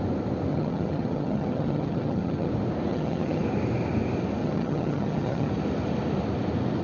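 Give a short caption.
Heavy rain pouring on a car's roof and windscreen, heard inside the cabin as a steady, dense rush.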